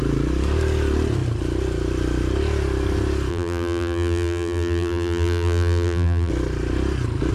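Kawasaki KLX dirt bike's single-cylinder four-stroke engine running at low, uneven throttle as it picks through a rough trail, the note dipping and picking up again about two-thirds through. A brief clatter near the end.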